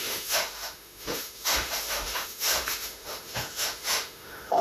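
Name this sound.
breathing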